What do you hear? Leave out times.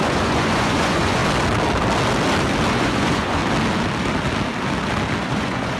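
Snowmobile running at speed along a packed trail, its engine mixed with heavy wind buffeting on the microphone.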